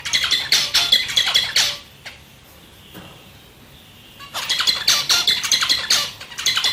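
Caged zebra finches chirping in quick runs of short calls, two bouts with a pause of a few seconds between them.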